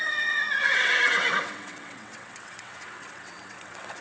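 A horse whinnying: one loud neigh about a second and a half long, starting high and dropping in pitch as it ends.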